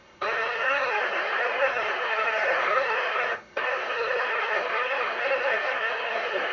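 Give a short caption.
Steady FM static hiss from a TTI TCB-660 CB radio's speaker, with no station audible.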